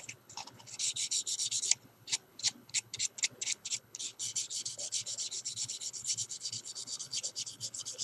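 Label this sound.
sanding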